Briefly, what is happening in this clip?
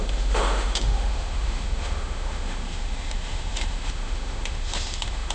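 Young children's voices and short exclamations in the background as they play, over a steady low rumble.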